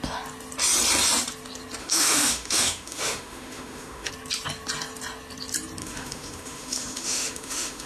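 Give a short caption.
A person slurping thick flat wheat noodles in a minced-meat chilli sauce.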